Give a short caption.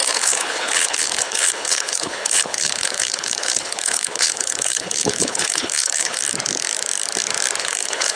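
Spinning reel being cranked to retrieve line.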